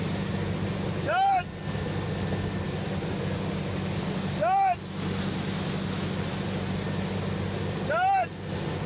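Steady drone of a tow boat's engine and its rushing wake. Over it, a person's high-pitched voice calls out three times, each a short call rising and falling in pitch, about three seconds apart.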